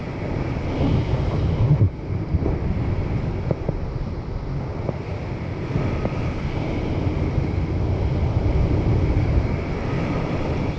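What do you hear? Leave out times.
Wind rushing and buffeting over a skydiver's camera microphone while flying under an open parachute canopy.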